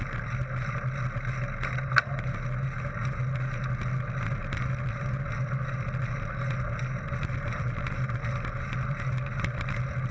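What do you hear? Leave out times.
Mountain bike rolling along a dirt and gravel track: a steady low rumble of wind on the camera and tyre noise.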